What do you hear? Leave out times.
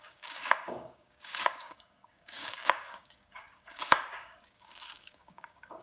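Kitchen knife slicing through a cabbage wedge on a plastic cutting board.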